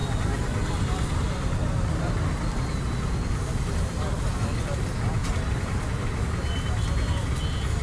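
Steady low rumble of road traffic, with indistinct voices in the background.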